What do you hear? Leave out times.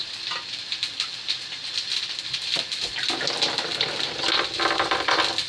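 Sausages sizzling in a frying pan, a fine crackle throughout.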